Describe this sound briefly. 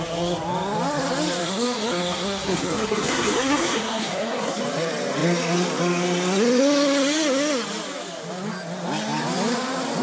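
Several radio-controlled short course trucks racing, their motors whining up and down in pitch as they speed up and slow down through the corners.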